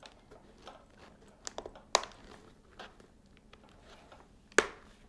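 Hands working a speaker and its wire into a motorcycle helmet's padded liner and ear pocket: soft rustling of the liner with a few sharp plastic clicks, the loudest near the end.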